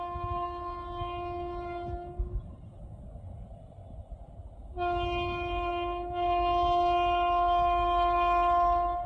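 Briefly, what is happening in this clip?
Indian Railways electric locomotive sounding its horn on one steady note.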